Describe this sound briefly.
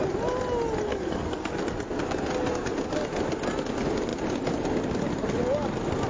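Ride-on mini train running along its narrow-gauge track, a steady rumble and rattle of wheels on rail, with voices over it.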